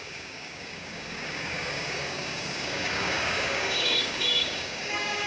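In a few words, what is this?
vehicle horn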